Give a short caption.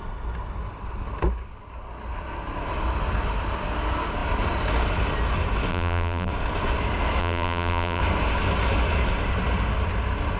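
Motorcycle running at low speed, engine and road noise mixed with wind rumble on the microphone.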